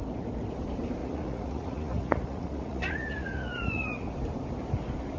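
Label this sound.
squirrel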